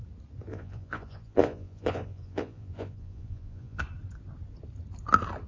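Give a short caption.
Biting and chewing hard, crumbly chunks of chalk.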